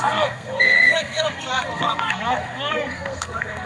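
Voices calling out across a youth rugby pitch, with a short, steady referee's whistle blast about a second in.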